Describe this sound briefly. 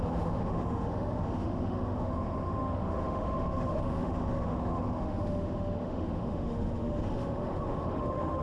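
MAN NL 263 low-floor city bus under way: its diesel engine and drivetrain running steadily, with a faint high whine that rises and falls.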